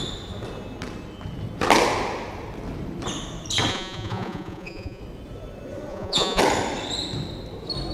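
Squash ball cracking off rackets and the court walls: about seven sharp, irregularly spaced hits, each echoing in the enclosed court. Between them come short high squeaks of court shoes on the wooden floor.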